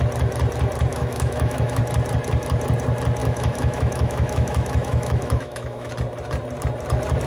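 Home sewing machine stitching in free-motion quilting: a rapid, even needle rhythm over the motor's hum. It slows and quietens about five and a half seconds in, then picks up speed again.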